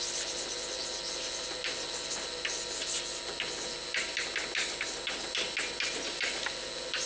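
Chalk clicking and tapping on a blackboard as words are written, in quick irregular strokes: a few at first, then a dense run about three and a half seconds in. A faint steady room hum lies underneath.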